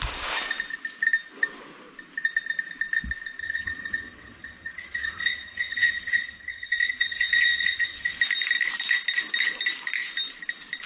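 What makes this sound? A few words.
bell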